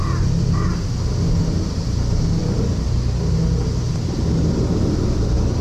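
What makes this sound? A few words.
bird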